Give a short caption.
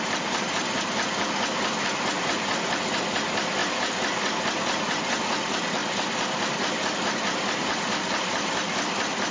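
Mineral shaking table running: its electric motor and head mechanism driving the riffled deck back and forth, a loud, steady, unbroken mechanical clatter.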